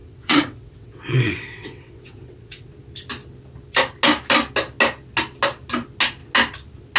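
A metal spoon clinks against a stainless-steel bowl as rice in water is stirred and scooped: about a dozen sharp clinks in quick succession in the second half. Earlier there is a single knock as a plastic water bottle is set down on the metal tray, followed by a short breath.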